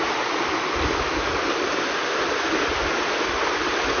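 A forest stream rushing over rocks: a steady, even hiss of running water, with an uneven low rumble of wind on the microphone underneath.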